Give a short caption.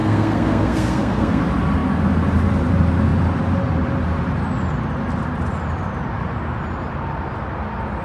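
A motor vehicle passing on a nearby road.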